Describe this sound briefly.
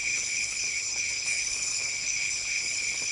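Nocturnal rainforest insect chorus: several shrill, steady drones at different pitches.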